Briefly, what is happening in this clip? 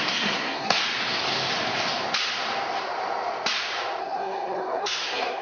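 Experimental performance sound.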